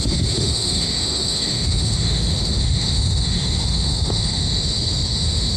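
Evening chorus of insects: a steady, high-pitched shrill that holds without a break, over a low background rumble.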